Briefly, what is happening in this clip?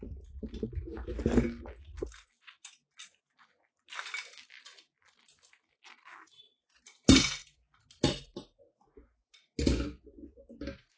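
Assembling a softbox: the nylon fabric rustles and crinkles in short bursts while thin metal rods click and knock against the aluminium speed ring.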